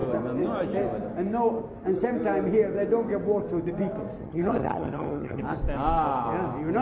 :jaramanah: :20 years in prison: - fourteen
18 October, ~19:00